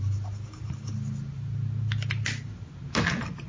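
Felt-tip marker scribbling faintly on a craft mat, then a few sharp clicks and taps as the marker is handled, over a low steady hum.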